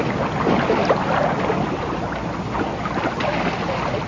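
Water splashing and sloshing as soldiers wade through a shallow river.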